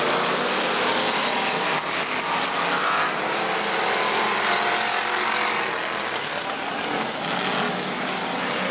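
Several street stock race cars running hard in a heat race, their engines rising and falling in pitch as they go round. One car passes close about three and a half seconds in.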